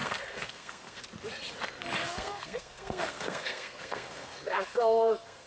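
Voices shouting and calling out, loudest about five seconds in, over feet scuffling on the dirt as two men haul on a rope.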